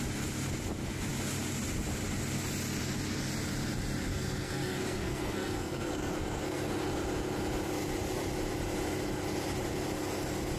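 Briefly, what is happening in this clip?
Small motorboat's engine running steadily at cruising speed, with the rush of wind and water as the hull runs through choppy sea.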